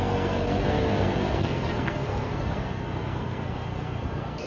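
Motorcycle engine running while riding at road speed, its pitch easing down over the first second or two, then sinking under a steady rush of wind and road noise.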